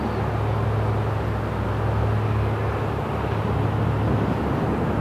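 Jet airliner taxiing past, its engines running at taxi power: a steady rushing noise over a constant low hum.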